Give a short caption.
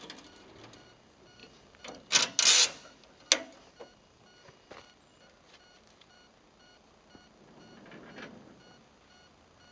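A few scattered knocks and clicks.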